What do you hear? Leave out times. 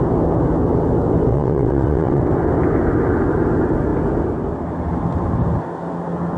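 Boeing 747-8's four GEnx turbofan engines rumbling steadily as it climbs away after takeoff.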